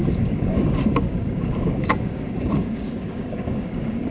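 Steady low noise aboard a small fishing boat at sea, with two short sharp clicks about one and two seconds in.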